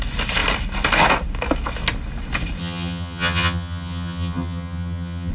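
Rustling and crinkling, with a louder burst about half a second in, then lighter rustles and a few faint ticks.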